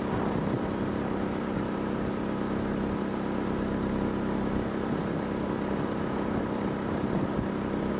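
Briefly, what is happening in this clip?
Crickets chirping in a fast, even pulse over a steady low mechanical hum.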